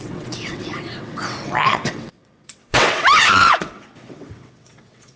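A sudden sharp bang, a handgun fired into the ceiling as a warning shot, followed at once by a loud, high scream that rises and falls and lasts under a second. Before it, faint hall murmur cuts off into silence.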